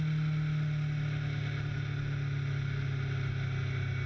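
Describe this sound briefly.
Motorcycle engine running hard on a race track.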